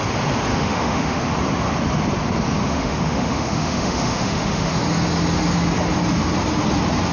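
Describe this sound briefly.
Road traffic noise with car engines idling and pulling away, among them a Porsche 981 Boxster's flat-six.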